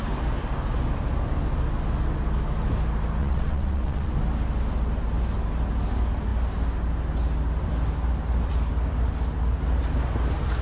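Diesel engine of a parked semi truck idling steadily, with footsteps crunching on gravel about twice a second.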